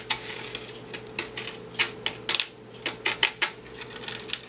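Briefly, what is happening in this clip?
Glass glitter being handled in a plastic craft tray: grains scatter and a small tool pushes them against a glass ornament's taped edges, giving irregular small clicks and taps.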